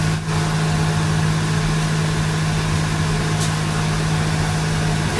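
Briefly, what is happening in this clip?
Steady low mechanical hum of a machine running in the room, such as a fan or compressor.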